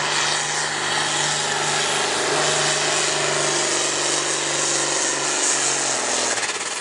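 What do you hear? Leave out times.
John Deere farm tractor's diesel engine running hard under load as it drags a weight-transfer pulling sled, with a high whine over the engine note.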